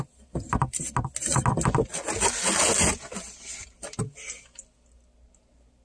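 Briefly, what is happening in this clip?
Paintbrush dabbing and scrubbing paint onto crumpled aluminium foil.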